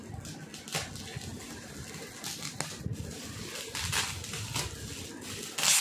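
Shiny metallic gift-wrap paper crinkling and rustling as it is pulled open by hand, in irregular bursts, loudest near the end.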